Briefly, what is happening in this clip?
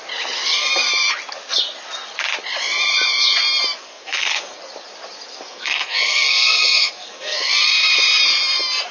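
A bird calling repeatedly.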